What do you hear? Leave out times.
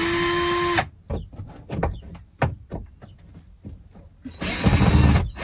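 Cordless drill running in short bursts.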